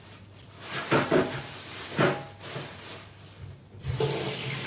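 Dishes clinking and knocking in a kitchen sink, then a tap running with a steady hiss for about the last second.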